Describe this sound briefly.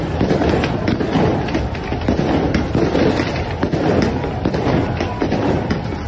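Football supporters' firecrackers and fireworks going off in rapid, irregular bangs, over the steady din of a large crowd in the street.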